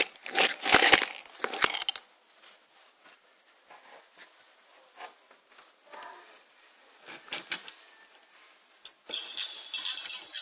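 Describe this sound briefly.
Clicks and clinks of a small metal diecast car being handled and set down on a wooden desk.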